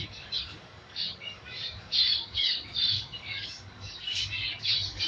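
Zebra finch chicks calling from inside the nest box, a rapid run of short calls, several a second, some overlapping.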